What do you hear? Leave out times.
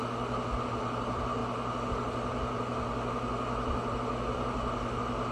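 Steady mechanical hum with an even hiss, holding the same level throughout.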